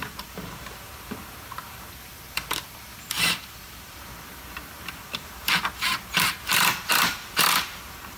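Cordless Ryobi driver with a socket running in short bursts, driving hex-head screws through a metal gate hinge into the wooden post. One brief burst a few seconds in, then about six quick bursts close together near the end, with a few light clicks of the hinge being handled before them.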